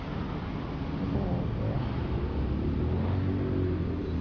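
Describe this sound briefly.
Road traffic along a busy street.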